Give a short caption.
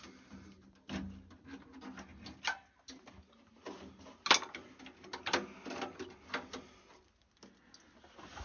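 Irregular clicks, knocks and scraping of plastic and metal parts being handled as the plastic flow turbine is unclipped from a Worcester Bosch combi boiler and taken out.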